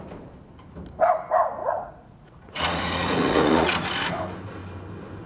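Cordless drill driving a screw through a steel post extension into a Colorbond fence post: one burst of motor whine about a second and a half long, starting near the middle. A few short high yelps come a little earlier.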